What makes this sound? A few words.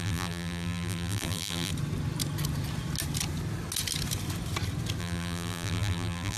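hand tools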